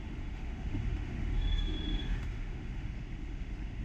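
Vehicle engines running close by, a loud, steady low rumble, with a brief high tone about two seconds in.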